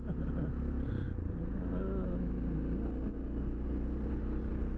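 Suzuki DR650's single-cylinder engine running through an FMF aftermarket pipe and silencer while the bike cruises along, a mostly steady engine note that shifts slightly about a second in.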